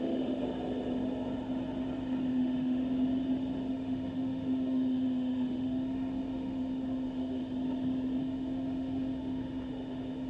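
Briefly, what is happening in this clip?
Steady underwater hum picked up through a seabed camera's housing: one constant low tone with fainter steady tones above it over a noise haze.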